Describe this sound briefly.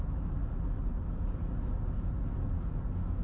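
Steady low rumble of road and engine noise from a car driving, heard from inside the cabin.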